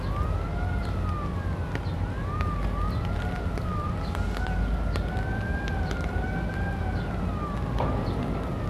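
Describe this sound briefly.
A wailing siren.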